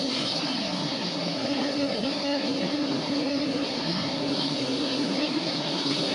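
Boeing 777-300ER's GE90 jet engines running at taxi power as the airliner lines up on the runway: a steady roar with a low hum running through it.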